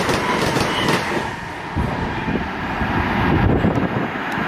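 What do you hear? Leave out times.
A train passing at speed.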